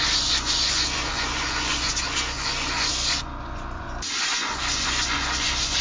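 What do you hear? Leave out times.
Airbrush spraying thinned fluorescent orange paint onto a crankbait lure: a steady hiss of air and paint over the low, even hum of the air compressor. It comes in several stretches that break off abruptly.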